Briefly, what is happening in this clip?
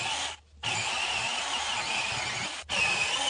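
OSUKA OCMC-6S1 20-volt cordless mini chainsaw running and cutting into branches, its high whine wavering in pitch under load.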